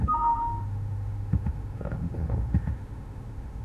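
A mouse click, then a short two-tone Windows system chime as a query-result message box pops up on the computer.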